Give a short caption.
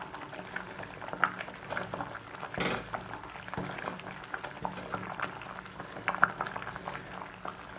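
Sisnu (stinging-nettle soup) bubbling at a boil in a metal pot, stirred with a wooden stick that knocks and scrapes against the pot's sides in frequent small clicks, a couple of them louder.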